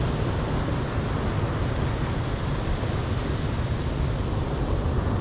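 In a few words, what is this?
ocean surf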